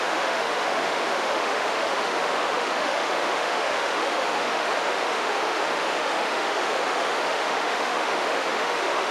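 Shallow river running over a cobble bed: a steady, even rush of flowing water that does not change.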